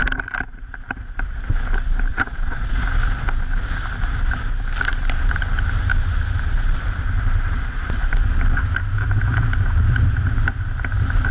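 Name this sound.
sailboat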